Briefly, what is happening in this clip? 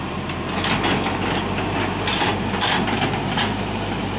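Caterpillar hydraulic excavator's diesel engine running steadily while digging.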